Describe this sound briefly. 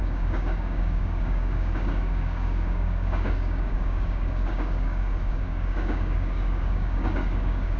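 Sea Side Liner diesel train running along the track, heard from the driver's cab: a steady low rumble, with the wheels clicking over rail joints again and again.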